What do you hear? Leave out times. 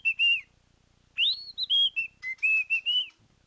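Male cockatiel whistling: a string of clear, short phrases of notes sliding up and down, with brief pauses between them and a few sharper chirps mixed in.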